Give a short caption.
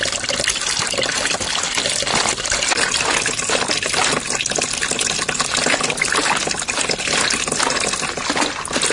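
Bare feet treading a heap of ripe cashew apples, crushing the fruit with irregular wet squelches and splashes as the juice runs off and trickles away.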